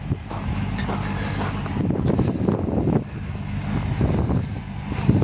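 Gen III Hemi V8 in a 1928 Dodge rat rod, idling steadily while it warms up.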